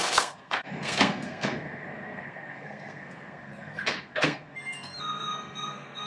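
Plastic cling wrap being pulled off its roll, torn and crinkled over a glass bowl. About four seconds in come two clicks from the microwave door, then short keypad beeps and a steady high whine as the microwave starts running to steam potatoes.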